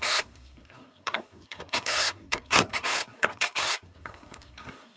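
Scraping and rubbing in short, irregular strokes, a hand tool worked against hard material. It comes just before a hole through the paper-clay mold breaks through.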